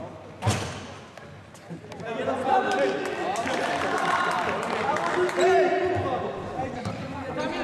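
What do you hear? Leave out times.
Futsal ball being kicked and bouncing on a wooden sports-hall floor during play, with sharp knocks scattered through, mixed with players' voices calling out.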